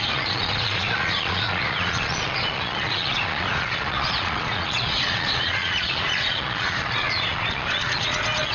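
A chorus of birds chirping and calling, many short overlapping chirps, with a faint steady hum underneath. A quick run of high ticks comes a little before the end.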